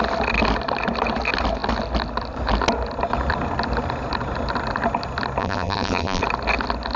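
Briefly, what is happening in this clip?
Bicycle being ridden: steady rolling and wind noise with frequent sharp knocks and rattles throughout.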